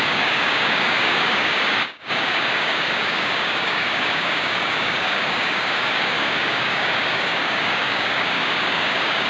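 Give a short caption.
Steady rain falling, a dense even hiss.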